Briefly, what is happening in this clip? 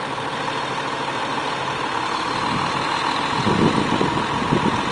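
Heavy diesel truck engines idling steadily.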